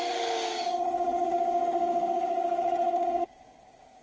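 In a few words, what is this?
wood lathe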